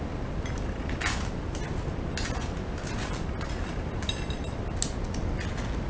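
A table knife scraping across toasted bread as tartar sauce is spread on it, a few short rasps over a steady low hum, with one sharp click about four and a half seconds in.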